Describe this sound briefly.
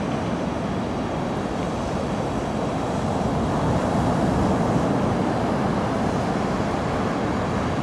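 Small ocean waves breaking and washing up a sandy beach.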